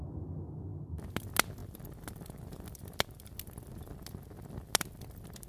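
A faint low rumble that cuts off suddenly about half a second in, then faint hiss with a few scattered sharp clicks.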